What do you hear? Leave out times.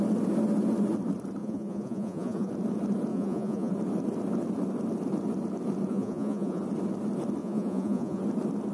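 Cabin noise of a Let L-410 UVP-E20's twin turboprop engines and propellers through the landing, from low final approach to the runway roll.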